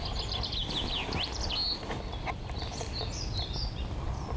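Songbirds singing in the morning: a quick run of sharp chirps in the first two seconds, then a high warbling phrase about three seconds in.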